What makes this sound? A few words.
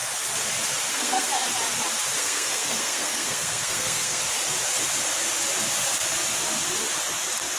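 dog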